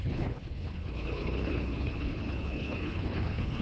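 Motorcycle running on the move, with heavy wind buffeting on the microphone; a steady whine comes in about a second in.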